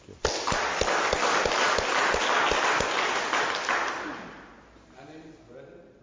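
Small audience applauding in a hall. One person near the microphone claps sharply about three times a second. The applause starts about half a second in and dies away after about four seconds.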